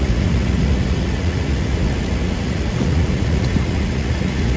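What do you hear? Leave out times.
Steady wind and road noise heard from inside a moving car in a windy storm.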